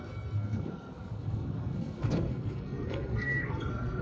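Miniature train cars rumbling along the track on a curve, with a brief high wheel squeal a little past three seconds in.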